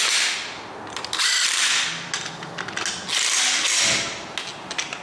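DeWalt XR cordless impact driver with a 13 mm socket running down the bolts of an alternator idler bracket on an engine. It goes in four short runs of about a second each, with pauses between them.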